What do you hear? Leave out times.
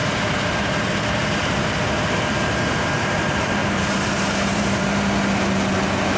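Claas Lexion 770 combine harvester at work cutting wheat: a steady drone of its diesel engine and threshing machinery that grows louder as it approaches.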